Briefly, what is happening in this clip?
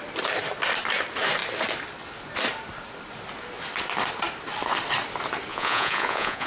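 A long-haired cat grooming its fur close to the microphone.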